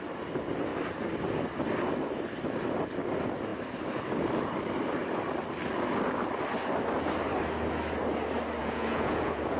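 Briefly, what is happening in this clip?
ATR 72-202 twin turboprop's Pratt & Whitney PW124B engines and propellers at takeoff power through the takeoff roll and liftoff.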